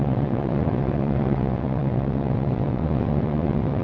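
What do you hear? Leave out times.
Scania P410 truck driving at a steady speed, heard from inside the cab: an even engine drone with tyre and road noise that stays level throughout.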